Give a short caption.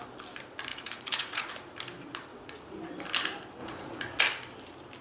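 Plastic and foil handling from a Kinder Joy egg: crinkling and light clicks as its small plastic toy capsule is worked open.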